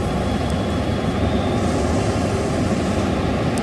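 Steady low background rumble, with no speech over it.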